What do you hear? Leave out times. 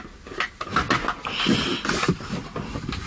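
Handling noises: scattered clicks and knocks as a telescope tube with its plastic dust cap is handled and shifted against its cardboard packing.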